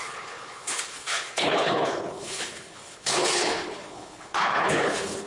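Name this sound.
lathe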